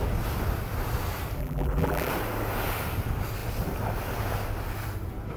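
Wind buffeting the microphone over water rushing and splashing along the hull of a moving boat, swelling and easing in irregular surges.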